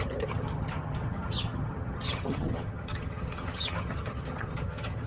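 Short, high, falling chirps repeating about every second, over a low steady hum, with a few light clicks and one louder knock a little before the middle.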